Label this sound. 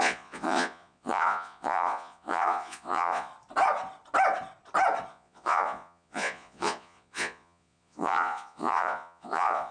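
dog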